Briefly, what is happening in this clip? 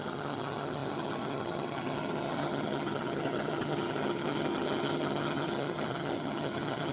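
Homemade white-gas pressure stove of the Stesco/Handy Campers type.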